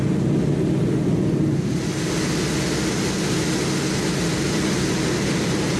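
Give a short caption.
Steady drone of a propeller aircraft's piston engine heard from inside a cockpit.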